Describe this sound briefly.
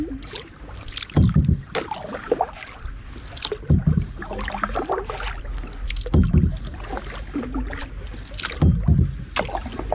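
Canoe paddle strokes in the water.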